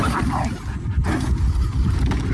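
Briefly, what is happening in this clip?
Traxxas X-Maxx RC monster truck's brushless electric motor whining up and down in bursts as the tyres spin and scrabble on loose gravel and dirt.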